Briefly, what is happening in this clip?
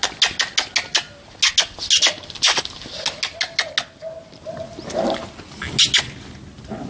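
Puppies yapping.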